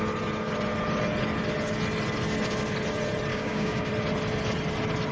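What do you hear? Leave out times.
Automatic wood lathe running and turning a wooden blank into a rolling pin or pestle profile: a steady, loud machine noise of motor whine and wood being cut, with several whining tones that shift in pitch a few times.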